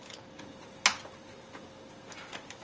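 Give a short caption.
Scattered small plastic clicks and rattles of a hose quick-connect fitting being pried and worked loose with a screwdriver.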